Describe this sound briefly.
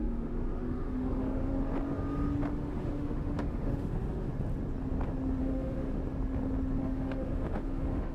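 Porsche Cayman GT4's flat-six engine under hard acceleration, heard from inside the cabin over wind and road noise.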